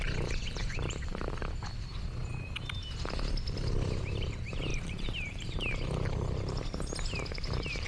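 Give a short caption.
Domestic cat purring close to the microphone: a steady low rumble.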